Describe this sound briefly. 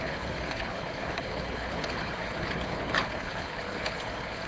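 Steady wind and tyre-on-road noise of a road bike climbing in a racing group.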